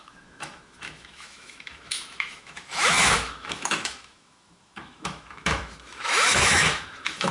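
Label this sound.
drill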